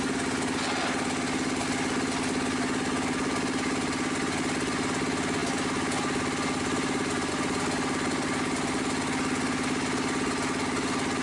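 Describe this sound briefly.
Engine-driven bench circular saw running at a steady speed while a timber beam is ripped lengthwise: a constant engine hum with the blade's cutting noise over it.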